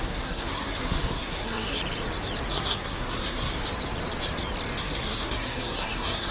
Sunny afternoon over the river Bug, fishing, birds, generally the sounds of nature and fat man trying to go through the mud...
Poland, 10 May 2018